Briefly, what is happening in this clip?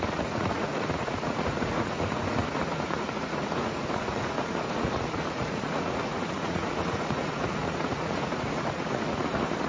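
Heavy rain falling steadily on the trees and the soaked campsite ground.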